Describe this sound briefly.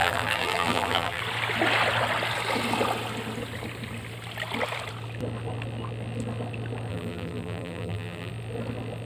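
Water washing and lapping along a bank, loud and even, with a steady low hum under it.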